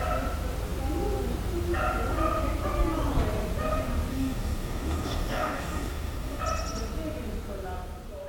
Pantokratora, Corfu, Greece - Pantokratora Square - Πλατεία Παντοκράτωρα
Birds tweeting. A dog is barking. People chatting in the background.